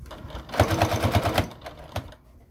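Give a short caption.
Domestic electric sewing machine stitching a seam in two short runs.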